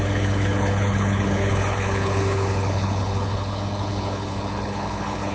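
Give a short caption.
Red stand-on commercial mower's engine running steadily with a low hum, growing louder as the mower drives up close.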